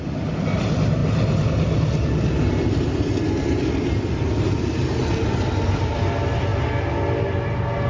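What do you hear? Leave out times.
Freight train passing.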